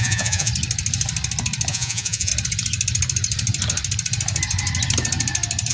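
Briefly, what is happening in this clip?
Bicycle freewheel ratchet ticking rapidly and steadily as the rider coasts, over a low rumble of tyres on the road.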